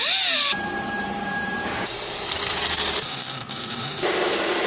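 Quick cuts between metal-fabrication tool sounds: a small right-angle disc grinder whining against steel with a wavering pitch, then other power-tool sounds of about a second each, ending with a steady hiss of welding.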